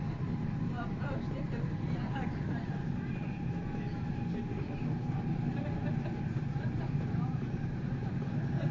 Neuwiedenthal, Hamburg, Deutschland - The S3 Buxtehude and stade train
The train going to Neuwiedenthal on evening. Some turkish people talking loudly and an angry woman with a bike.